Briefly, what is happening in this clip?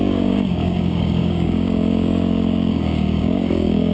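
Off-road dirt bike engine running hard under load, its pitch rising and falling as the throttle opens and closes and the rider shifts gears.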